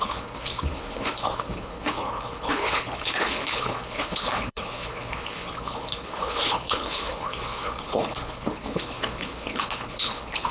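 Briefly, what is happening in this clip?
Close-up eating sounds: chewing and mouth smacking, with frequent short clicks of chopsticks against ceramic bowls and plates.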